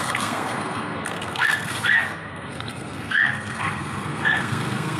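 Water trickling and splashing from cupped hands back into a tyre-testing water tub. Over it come five short, high calls from an animal, about one a second.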